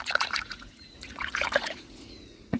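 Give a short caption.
Shallow water splashing and dripping as hands work through it, in two quick flurries of small splashes.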